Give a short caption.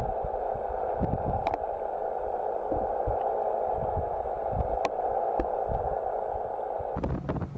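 Muffled rush of water heard through an underwater camera's housing, a steady dull hiss with scattered knocks and clicks.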